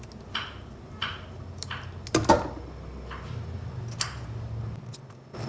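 Kitchen scissors snipping through small round scad while cleaning them, about six short cuts roughly a second apart, the loudest near the middle, over a low steady hum.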